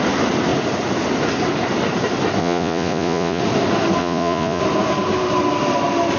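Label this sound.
electric train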